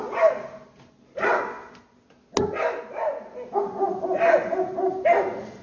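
Dogs barking repeatedly in short bursts, defensive alarm barking at a mountain lion close by, with a single sharp knock about two and a half seconds in.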